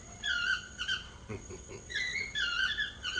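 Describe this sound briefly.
Yellow-throated toucan calling.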